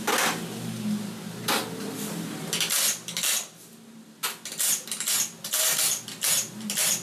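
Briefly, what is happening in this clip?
Loose steel bolts and small parts clinking and clattering against each other and the aluminium casing of a Renault JF017 CVT gearbox as it is taken apart by hand: scattered sharp clinks.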